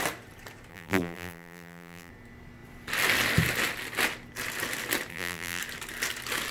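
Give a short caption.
Plastic fish-shipping bags and the plastic box liner crinkling as hands rummage through a foam-lined shipping box of bagged fish.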